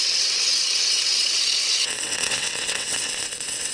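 Angle grinder grinding on a steel differential housing, a steady high whine. About halfway through it gives way abruptly to the steady crackle of arc welding as a breather fitting is welded onto the differential.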